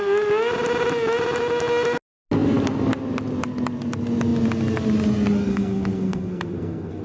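Sport motorcycle engine revving hard in a smoky burnout, the rear tyre spinning on the asphalt. The pitch climbs in steps for about two seconds, the sound cuts out briefly about two seconds in, then the engine holds high revs with the pitch slowly sinking.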